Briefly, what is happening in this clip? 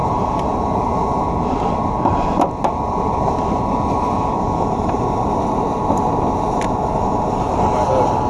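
Electric trolling motor running steadily with a constant high hum, over a wash of water noise.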